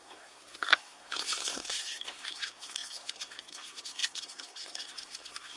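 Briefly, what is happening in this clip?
Wet mortar with coarse sand being worked in a builder's bucket.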